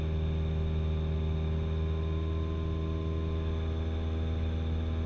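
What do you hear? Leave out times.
Cessna 172SP in flight, heard from inside the cabin: its four-cylinder Lycoming engine and propeller make a steady, deep drone.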